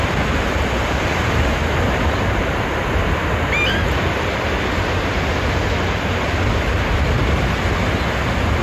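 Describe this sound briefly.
Ocean surf breaking and washing in, a steady hiss, with wind rumbling on the microphone.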